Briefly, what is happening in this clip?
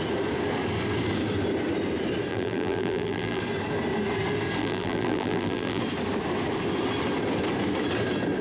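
Freight train of covered hoppers and tank cars rolling past at close range: a steady rumble of steel wheels on the rails, with a faint high ringing over it.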